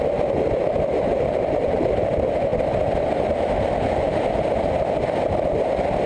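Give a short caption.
Motorcycle ridden at a steady pace, heard onboard: a steady rush of wind on the microphone over the engine running evenly.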